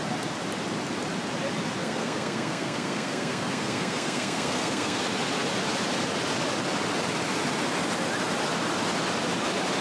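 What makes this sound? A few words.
creek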